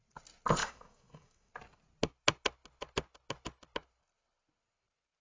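A soft knock just under a second in, then a quick run of about nine light taps: a clear acrylic stamp block being handled and tapped against a plastic ink pad to ink the stamp.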